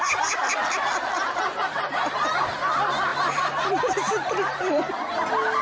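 Laughter, opening with a quick run of giggles and carrying on over a steady low hum. The hum stops about five seconds in, and a short steady tone follows near the end.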